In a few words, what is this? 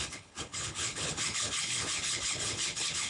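filing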